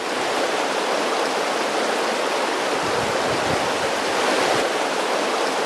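Steady, low rush of flowing river water.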